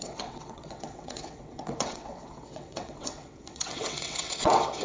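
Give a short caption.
Hands dismantling a plastic toy telehandler: scattered small clicks, rattles and rustling of plastic parts and wires.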